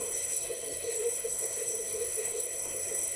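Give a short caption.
Radio-controlled 8x8 tow truck's crane drive running with a steady whine and hiss, holding one pitch.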